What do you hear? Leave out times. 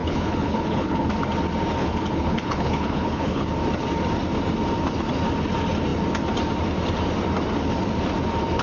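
TU7A narrow-gauge diesel-hydraulic locomotive under way, heard from inside the cab: the diesel runs steadily with a constant high whine over it, while the wheels click over the rail joints.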